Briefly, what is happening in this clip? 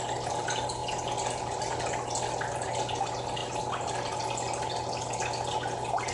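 Aquarium water bubbling and trickling steadily from air bubbles and filter flow, with scattered small drips and a steady low hum underneath.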